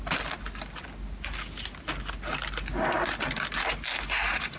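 Clear plastic zip-top bag crinkling and rustling as it is handled, with scattered sharp crackles, busiest about three to four and a half seconds in.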